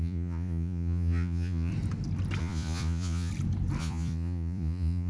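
A small boat engine running steadily at idle, a low even hum. A few splashes of water come between about two and four seconds in, as a hand dips into the river over the side of the boat.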